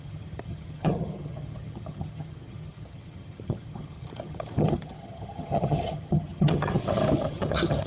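Oil pouring and glugging from a plastic jug into a funnel, with small knocks of the jug against the funnel. A single knock comes a little over half a second in; the pouring gets louder and busier from about four and a half seconds in until near the end.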